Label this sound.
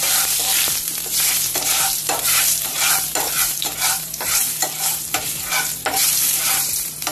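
frying pan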